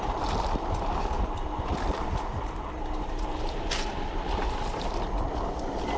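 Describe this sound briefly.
HeyBike Mars fat-tire e-bike riding over a rough dirt-and-rock trail: a steady, dense rattle and clatter of the bike and its tires on the ground, over a low rumble.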